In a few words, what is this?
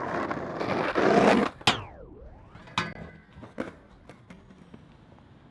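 siren, skateboard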